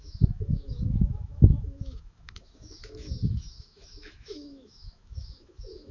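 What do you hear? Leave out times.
Domestic pigeons cooing, over the quick high chirping of small birds.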